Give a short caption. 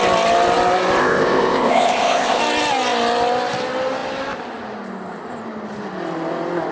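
Several Ferrari 458 Challenge race cars' 4.5-litre V8 engines accelerating hard one after another, the pitch climbing and dropping back with each upshift.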